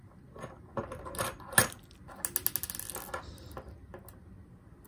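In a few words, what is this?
lock cylinder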